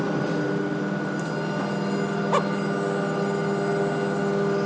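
Steady mechanical hum holding several fixed tones, typical of a ship's running machinery and ventilation fans, with a brief small chirp about two and a half seconds in.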